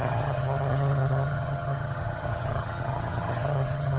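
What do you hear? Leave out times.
Can-Am Maverick Sport 1000 side-by-side's Rotax V-twin engine running steadily, heard from the driver's seat.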